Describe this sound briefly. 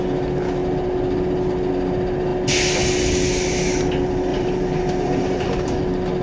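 JR 115 series electric train running, heard from inside the carriage: a steady rumble of wheels on rail with a constant hum.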